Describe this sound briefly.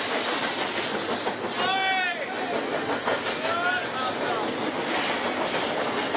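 Double-stack container freight train passing at speed close by: a loud, steady noise of wheels running on the rails.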